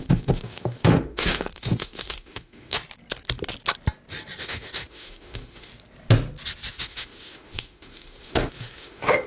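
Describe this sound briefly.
Food preparation on a wooden cutting board: a fork stabbing a raw beef roast in a quick run of jabs.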